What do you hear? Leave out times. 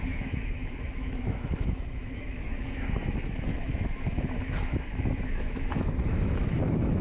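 Mountain bike riding fast down a dry dirt trail: wind buffeting the microphone and tyres rumbling over the dirt.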